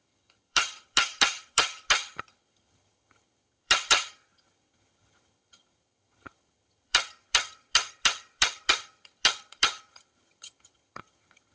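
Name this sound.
pistol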